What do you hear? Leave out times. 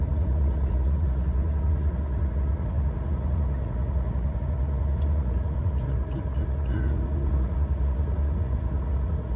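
Semi-truck's diesel engine running as the truck rolls slowly, heard from inside the cab as a steady low rumble.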